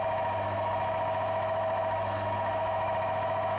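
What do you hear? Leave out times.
Electric motor of a friction-and-wear test rig running steadily, its loaded shaft turning against a bearing in additive-treated oil at nearly double the test pressure without stalling.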